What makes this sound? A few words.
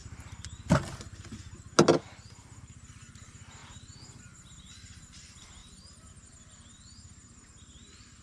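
birds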